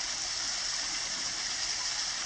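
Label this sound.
stream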